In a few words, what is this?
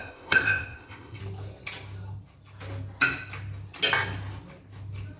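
cutlery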